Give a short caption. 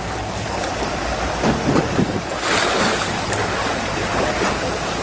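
Fishing boat at sea: a steady low engine rumble under a continuous wash of water against the hull and wind on the microphone, swelling several times.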